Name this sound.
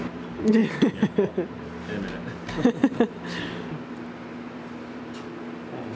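hum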